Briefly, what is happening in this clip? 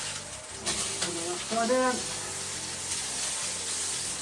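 Pork steaks sizzling as they sear in a very hot wok with a little pork fat.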